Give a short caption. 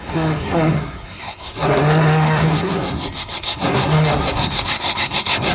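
Hand hacksaw cutting through a white PVC pipe fitting, rasping in repeated back-and-forth strokes.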